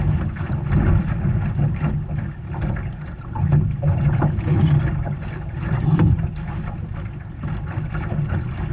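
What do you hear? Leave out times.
Water rushing along the hull of a small sailboat under sail, with wind buffeting, as a continuous low rumbling wash. Scattered sharp knocks and clicks come from the boat's lines and fittings.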